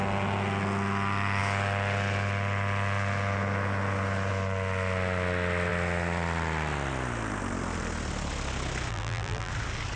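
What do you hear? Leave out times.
Paramotor engine and propeller running steadily at high throttle.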